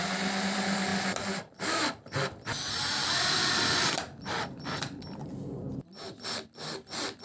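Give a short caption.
Electric drill boring into a softwood board, running in a few steady bursts.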